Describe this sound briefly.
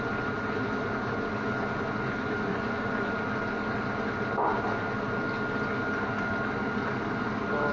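Chicken breast sizzling steadily in a pan on a gas hob.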